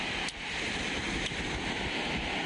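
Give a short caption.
Ocean surf washing up a sandy beach, a steady loud rush, with wind buffeting the microphone.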